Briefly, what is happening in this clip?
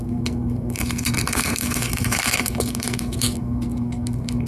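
Clear plastic bags of square resin diamond-painting drills being handled and shuffled, the plastic crinkling.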